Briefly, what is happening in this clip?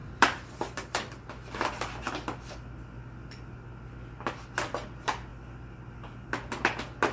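Chalk tapping and scratching against a toy easel's chalkboard, in bunches of quick strokes with short pauses between.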